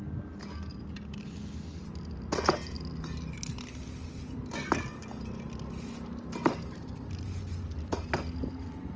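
Aerosol spray-paint can hissing in short spurts, then four sharp clinks spaced about two seconds apart.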